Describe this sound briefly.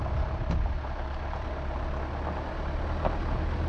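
Force Gurkha's diesel engine pulling at low speed up a rocky dirt trail, heard close up.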